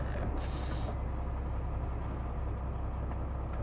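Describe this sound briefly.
Semi-truck's diesel engine idling steadily, heard from inside the cab.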